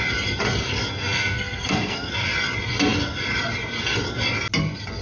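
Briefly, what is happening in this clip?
Metal spoon stirring soapy water in a stainless steel pot, scraping and rattling against the pot's sides and bottom, with several sharper clinks.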